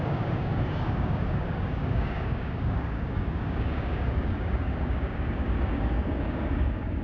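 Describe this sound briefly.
Boeing 767-200F jet freighter landing and rolling out.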